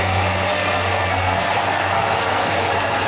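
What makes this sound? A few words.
chainsaw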